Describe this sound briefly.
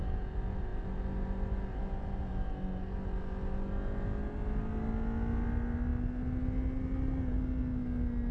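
Kawasaki Ninja 400's parallel-twin engine running while riding at cruising speed, its pitch rising and falling gently a few times, with wind noise rumbling on the microphone.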